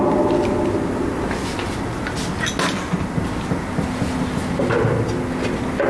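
A pop rivet snapping as the hand riveter sets it in a sheet-metal fan switch box: one sharp snap at the very start, with a brief metallic ring after it. Then a few light clicks and knocks of hands handling parts on the metal box.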